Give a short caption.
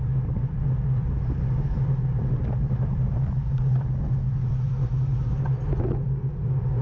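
Steady wind rushing over the microphone and road rumble from a racing bicycle at speed, with scattered small clicks and knocks from the bike.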